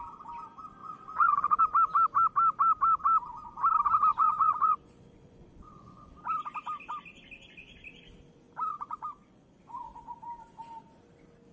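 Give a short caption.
Zebra dove (perkutut) cooing.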